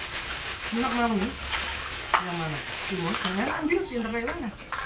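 A thin plastic bag crinkling as it is handled, with voices talking over it and a single sharp click about two and a half seconds in.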